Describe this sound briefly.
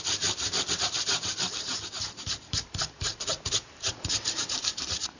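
Fingers rubbing dried masking fluid off watercolour paper.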